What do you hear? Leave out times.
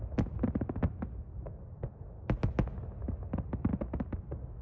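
Aerial fireworks shells bursting in rapid, overlapping succession: many sharp bangs over a continuous low rumble.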